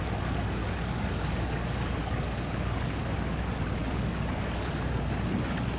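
Steady outdoor noise by the sea: wind on the microphone with a low rumble and no distinct tones.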